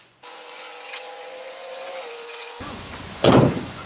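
A power drill cuts off at the very start, followed by a faint steady hum. About three and a half seconds in there is a single loud thump.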